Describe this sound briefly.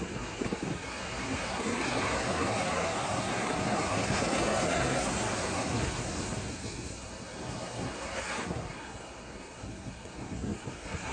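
Sea waves breaking and washing up a beach, the surf swelling and easing as each wave comes in, with wind rumbling on the microphone.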